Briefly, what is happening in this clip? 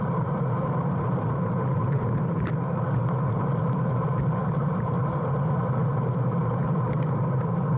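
Steady wind buffeting and tyre-on-road rumble picked up by a bike-mounted action camera on a road bike riding at about 40–50 km/h, with scattered sharp clicks.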